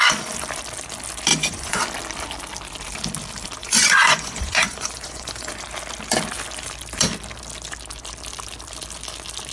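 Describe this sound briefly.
A spatula stirring a thick chicken and pineapple stew in a metal pot, scraping and knocking against the pot in short, irregular clatters. It plays over a faint steady sizzle from the simmering pot.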